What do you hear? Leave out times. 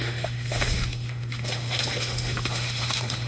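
Hooked crappie splashing at the water's surface as it is reeled in to the bank, a run of small irregular splashes and drips, over a steady low hum.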